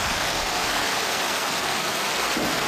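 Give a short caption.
Heavy downpour of rain falling in a steady, even hiss.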